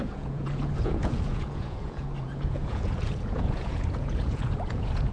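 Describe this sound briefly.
Wind buffeting the microphone, over water splashing and lapping against a moving pedal kayak's hull, with a low steady hum underneath for much of the time.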